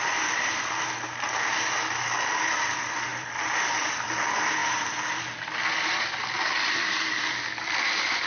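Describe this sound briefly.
Homemade rotary wet tumbler running: brass cases and water sloshing and clattering inside the turning drum, over the drive rollers and motor.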